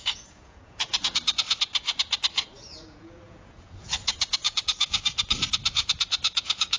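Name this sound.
dollarbird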